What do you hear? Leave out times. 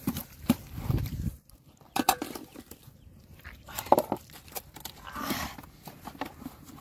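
Irregular knocks, slaps and rustles of fish being handled in a plastic basin.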